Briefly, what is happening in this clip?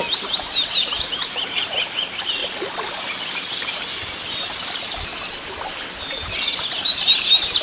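Small birds chirping and singing in quick high phrases throughout.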